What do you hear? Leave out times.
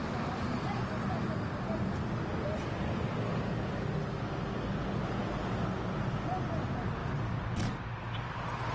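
A large vehicle's engine idling with a steady low rumble, over road traffic noise.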